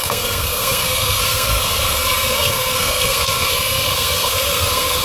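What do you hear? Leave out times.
A steady hum throughout, with two short knocks as a knife cuts honeycomb out of a wall hive.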